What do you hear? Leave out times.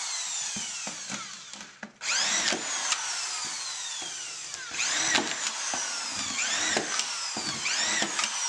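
Irregular clicks, creaks and knocks from an OSB crate lid and the packing beneath it as they are pressed down underfoot.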